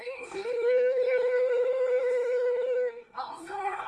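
A person singing one long, steady note, the held note of a sung scale exercise. The voice slides up into it in the first half second, holds it for about two and a half seconds, then breaks off into voices and laughter near the end.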